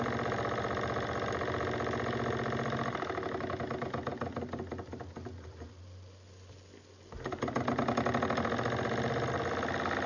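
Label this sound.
steam engine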